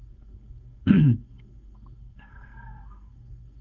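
A short, loud cough-like vocal sound about a second in, falling in pitch, followed by a fainter brief wavering tone near the middle.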